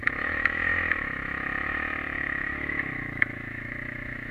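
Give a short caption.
Honda 400EX quad's single-cylinder four-stroke engine running under throttle.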